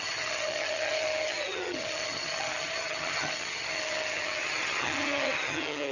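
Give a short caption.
A MAXHEALTH vacuum cleaner running steadily, its brush head on an extension pipe sucking over a mattress, with a constant motor hum and a high whine.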